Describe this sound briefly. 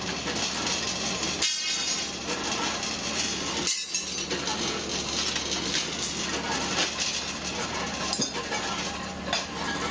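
Automatic rebar bending machine running with a steady hum, while steel reinforcing bars clank and clink against its bending disc and pins as they are loaded and bent.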